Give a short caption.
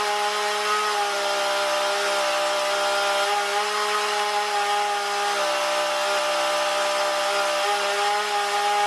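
Husqvarna 235 two-stroke chainsaw engine running steadily at high revs with no load.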